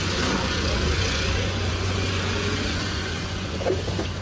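Cumin seeds sizzling in hot cow ghee: a steady frying hiss that eases off toward the end, over a low steady hum, with a brief knock about three and a half seconds in.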